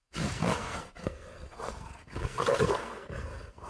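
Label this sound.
leopard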